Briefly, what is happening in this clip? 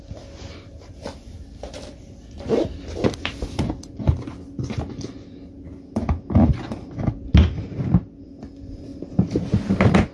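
Irregular plastic clicks, knocks and rustling as a TASKI Vento 8 tub vacuum cleaner is handled and its motor head is unclipped and lifted off.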